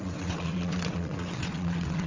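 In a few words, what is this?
vehicle engine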